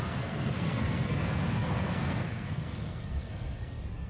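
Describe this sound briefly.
Jet aircraft engines running on an airfield.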